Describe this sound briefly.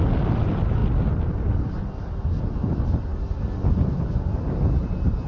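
A steady engine drone.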